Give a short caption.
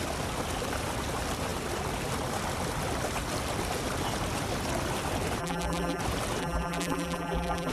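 Running water with a steady, even rush that does not change.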